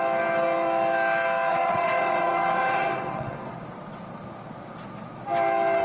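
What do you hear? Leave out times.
Locomotive air horn sounding a chord of several tones: one long blast.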